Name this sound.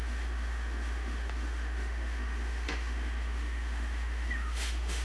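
hum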